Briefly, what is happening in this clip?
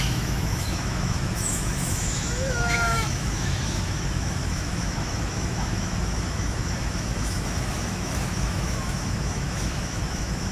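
Forest ambience: a steady high insect drone.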